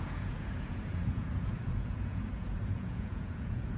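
Steady low road and engine rumble of a moving vehicle, heard from inside its cabin.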